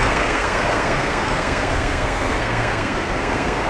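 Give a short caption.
Road traffic on a busy city street: a steady hum of passing vehicles.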